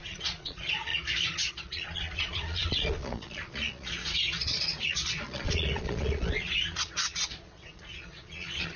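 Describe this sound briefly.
Budgerigars chirping and chattering in quick, repeated bursts of high notes, with a few dull low thumps among them.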